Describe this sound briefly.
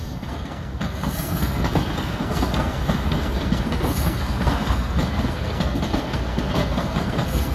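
Diesel locomotive air horn sounding for a road crossing: a long blast, a short one.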